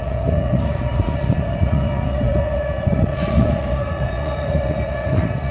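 Slow-moving freight train: a steady metallic squeal of several tones from its wheels, over a low rumble with irregular clanks from the cars.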